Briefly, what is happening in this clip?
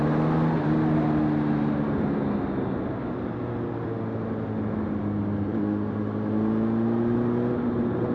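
Motorcycle engine heard from the bike itself while riding.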